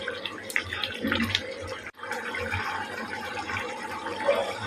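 Thick coconut-and-dal gravy bubbling faintly as it simmers in a kadai, with a few light ticks and plops. It cuts off suddenly just before the end.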